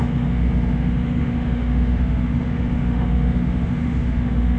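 Steady low hum, unchanging and with no other sound: the background noise of the narration recording.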